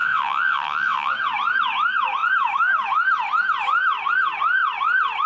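Fire truck siren in fast yelp mode, a loud rapid up-and-down whoop about three times a second, as the fire engine comes up the street.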